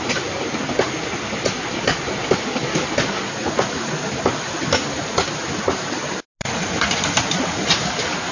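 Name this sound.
tool strikes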